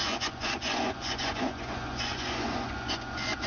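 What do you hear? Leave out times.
Turning tool cutting a spinning wooden spindle on a wood lathe: uneven, rapid scraping as the edge shaves the wood, over the steady hum of the lathe.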